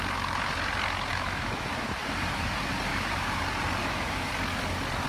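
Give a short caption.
Mi-26 heavy-lift helicopter running on the ground, its twin turboshaft engines and slowly turning eight-blade main rotor making a loud, steady drone with a low hum underneath.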